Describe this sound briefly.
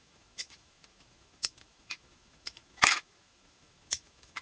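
Side nippers snipping plastic model-kit parts off a gold-plated runner.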